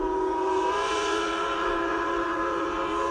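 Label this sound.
train whistle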